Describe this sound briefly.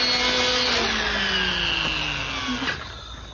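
Makita 18V cordless split-motor brush cutter with a tipped-saw blade spinning through grass: a steady motor whine over a whirring hiss.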